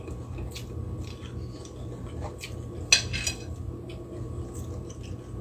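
Metal fork clinking and scraping on a plate while eating: a few light clicks, with one sharper clink a little past two and a half seconds in, over a low steady hum.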